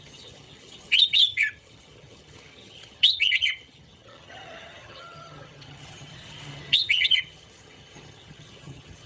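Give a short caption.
Red-whiskered bulbul singing.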